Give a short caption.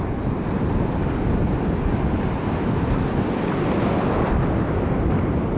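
Ocean surf breaking and washing across a rocky reef shelf: a steady loud rush that swells with each incoming wave and eases between them.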